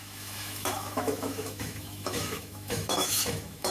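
Several short scrapes of a metal spatula stirring in a steel pan, over a faint sizzle and a steady low hum.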